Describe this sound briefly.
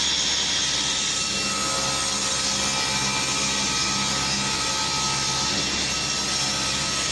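Table saw starting up, its whine rising as the blade comes up to speed.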